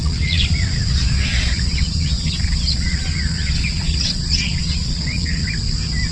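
Insects trilling steadily, with small birds chirping now and then over a low steady hum.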